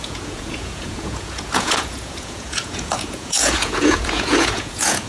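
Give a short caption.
Close-up mouth sounds of a person eating rice and pork curry by hand: chewing and smacking with scattered crunchy bites.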